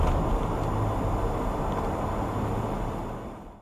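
Steady road noise inside a moving car, fading out to silence near the end.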